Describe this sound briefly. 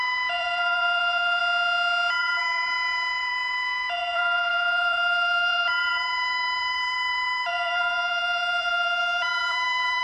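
Bulgarian national warning siren sounding its alert signal in a technical test.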